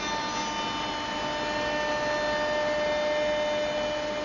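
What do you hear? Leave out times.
CNC wood machining centre routing a wooden panel: the router spindle gives a steady multi-toned whine over a dense rush of cutting and dust extraction as the head travels along the board.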